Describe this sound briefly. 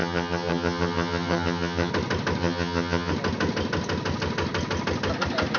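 Kubota RD 110 single-cylinder diesel engine of a Zaaga BN 120 AT mini combine harvester running, with a steady, even beat of firing strokes.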